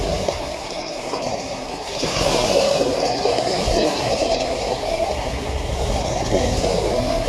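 Steady rushing noise of surf and wind at the beach, with a few faint clicks.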